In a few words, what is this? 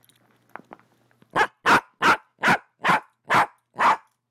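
dog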